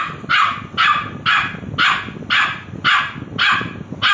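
Adult pit bull barking over and over at a steady pace, about two barks a second.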